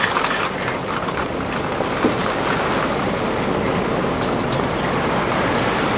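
Heavy rain pouring onto a flooded street: a steady hiss with scattered drops ticking close by.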